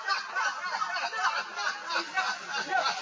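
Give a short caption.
Macaques calling: a quick, continuous run of short squeaks and chirps.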